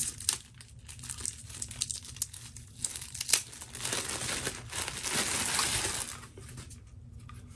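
Clear plastic bag crinkling and crackling as a power adapter is unwrapped and pulled out of it. The sound is loudest for about two seconds past the middle, then dies down to faint handling.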